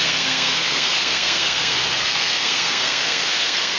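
Water pouring over a small river weir, a steady rushing hiss.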